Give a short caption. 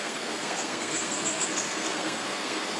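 Scattered bird calls over a steady outdoor hiss.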